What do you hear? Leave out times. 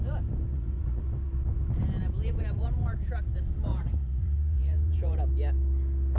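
Tractor engine running steadily, heard from the cab as a low, continuous rumble.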